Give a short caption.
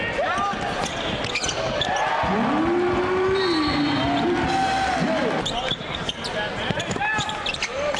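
Live court sound of a basketball game in a gym: the ball bouncing on the hardwood floor in repeated knocks, sneakers squeaking, and players' and spectators' voices calling out over it.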